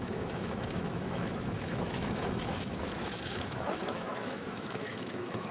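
Wind buffeting the microphone on a moving dog sled: a steady rushing noise, heaviest in the low range.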